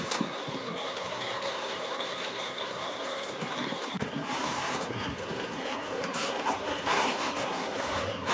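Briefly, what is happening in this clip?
Light metallic clinks and clicks as a bolted flat-steel scissor linkage is folded and stretched on a steel workbench.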